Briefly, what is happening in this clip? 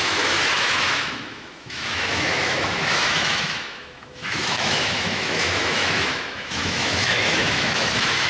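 Rough scraping on a large sheet of paper as a hand-held lump drags soil across it in circles.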